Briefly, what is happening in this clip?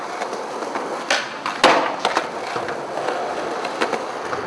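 Skateboard wheels rolling over concrete, broken by a series of sharp clacks of the board striking the ground.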